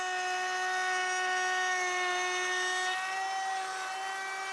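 Makita cordless trim router with a 1/4 inch straight bit running under load as it is pushed along a plywood guide. It is cutting a test dado and trimming the guide's 1/4 inch plywood edge to the bit. A steady high whine whose pitch dips slightly about three seconds in.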